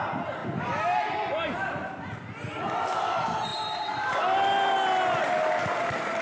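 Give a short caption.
Basketball being dribbled on a concrete court under a crowd of spectators shouting and calling out.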